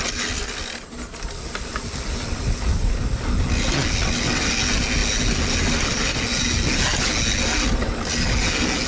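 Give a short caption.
Mountain bike riding along a dirt trail.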